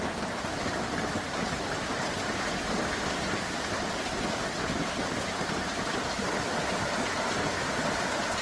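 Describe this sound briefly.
Severe hailstorm: hailstones and heavy rain pelting down, a steady, dense din at an even, loud level.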